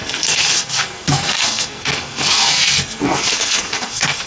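Folded A4 paper being smoothed and creased flat by hand on a tabletop: a run of irregular soft rustles and brushing strokes.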